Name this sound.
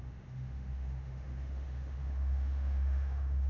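vehicle engine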